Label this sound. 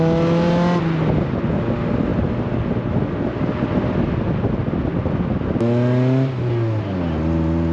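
car engine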